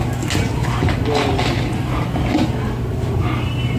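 A few small clicks and taps as a plastic screw cap is twisted off a glass sauce bottle, the sharpest about two and a half seconds in, over a faint low hum.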